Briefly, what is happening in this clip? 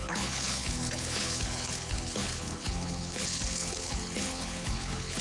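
Oil sizzling steadily in a nonstick frying pan as a flour-tortilla quesadilla fries. A wooden spatula presses and shifts it, with a few sharp clicks.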